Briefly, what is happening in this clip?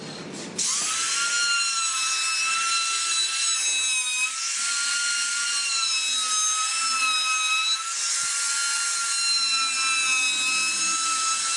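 Handheld trim router running at high speed with a steady high whine as it cuts along the edges of wooden boards.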